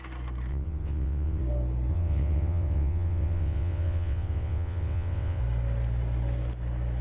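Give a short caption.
Skid-steer loader's diesel engine running steadily close by as it handles pine logs.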